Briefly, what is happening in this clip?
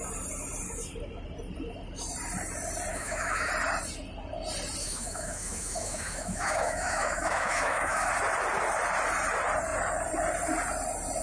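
Oxy-fuel cutting torch hissing steadily as its flame and oxygen jet cut round holes through a steel bar.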